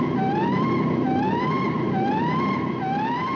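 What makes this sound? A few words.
alarm siren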